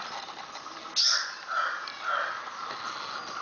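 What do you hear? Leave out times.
Birds calling: a run of short repeated calls, several in quick series.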